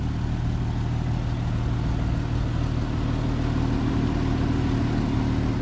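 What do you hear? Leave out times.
1999 Jeep Wrangler Sahara's 4.0-litre inline-six idling steadily.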